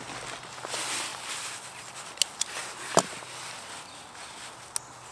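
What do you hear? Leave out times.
Rummaging in an open camera backpack and lifting out a camera body: soft rustling of the bag and gear.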